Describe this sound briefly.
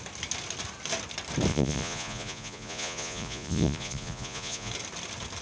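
Rain falling on a flat concrete rooftop, a steady hiss of many drops.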